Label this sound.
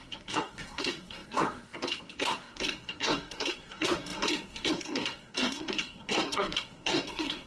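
hydraulic press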